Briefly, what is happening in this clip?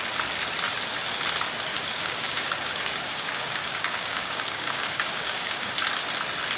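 Heavy rain falling steadily on leaves and the ground, a dense even hiss with many individual drop ticks and no thunder.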